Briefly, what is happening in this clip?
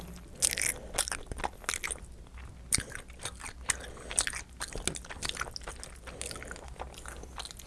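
A person biting and chewing curried chicken wings, with many quick sharp clicks throughout.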